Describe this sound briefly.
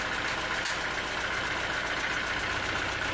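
Stationary engine driving a band sawmill, idling steadily with the blade not cutting.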